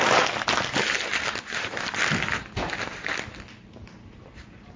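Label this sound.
paper bag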